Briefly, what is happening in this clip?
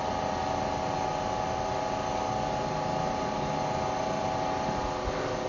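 GE Monitor Top refrigerator's sealed compressor running with a steady, even hum, freshly charged with R152a refrigerant and pumping, its condenser warming up.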